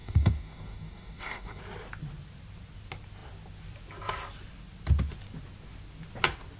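Typing on a computer keyboard: scattered keystrokes and clicks with short pauses between them, a few landing with a dull thump.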